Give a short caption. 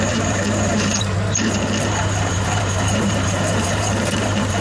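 Metal lathe running while a 14.5 mm twist drill bores into a spinning aluminium bar: a steady motor hum under a high squeal from the drill that comes and goes, with scattered sharp clicks.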